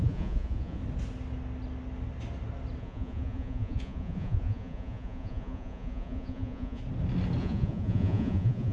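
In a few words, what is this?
tow truck engine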